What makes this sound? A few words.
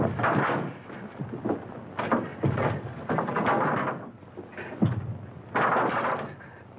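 heartbeat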